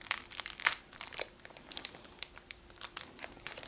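Foil wrapper of a Pokémon trading-card booster pack crinkling as it is opened by hand, in irregular crackles.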